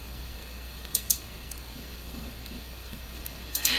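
Computer mouse clicks, a few sharp ones in pairs: two at the start, two about a second in, and two near the end, over quiet room tone.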